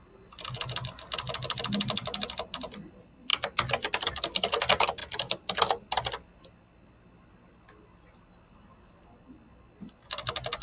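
Typing on a computer keyboard, keys clicking in fast runs. There are two long runs of a few seconds each, a pause of about four seconds, then two short runs near the end.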